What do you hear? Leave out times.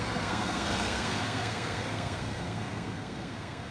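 A train passing through the station.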